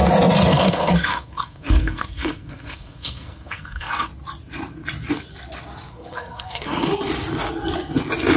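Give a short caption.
Close-up crunching and chewing of thin, flaky freezer frost, in irregular bursts.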